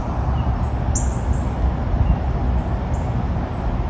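Outdoor ambience: a steady low rumble with a few short, high chirps, a pair about a second in and another pair around three seconds.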